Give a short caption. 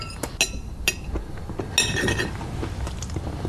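Knife and fork clinking and scraping on a china dinner plate as a man eats.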